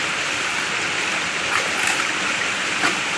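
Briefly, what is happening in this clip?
Steady rush of a flowing stream, with sharp knocks of a machete chopping bamboo.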